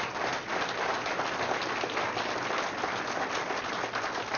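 Audience applauding: many people clapping at once, held steady and starting to thin out near the end.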